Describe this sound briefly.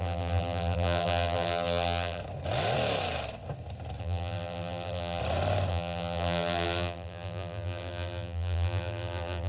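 Open-stack-exhaust engine of a lifted Chevrolet S10 dirt-drag truck, idling loud and being revved up and down several times.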